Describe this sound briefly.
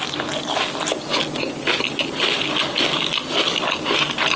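Close-miked chewing and crunching of crispy fried fish and chips, with many irregular crunches and bites.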